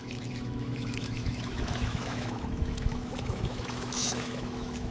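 A steady low mechanical hum, with an uneven low rumble and scattered knocks from water and handling close to a wearable camera's microphone. A short hiss comes about four seconds in.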